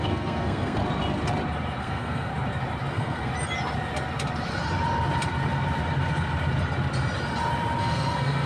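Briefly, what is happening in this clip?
Steady low engine and road drone heard from inside a moving bus, with a faint high whine that comes and goes.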